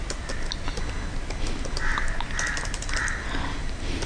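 Typing on a computer keyboard: scattered light keystroke clicks at uneven intervals.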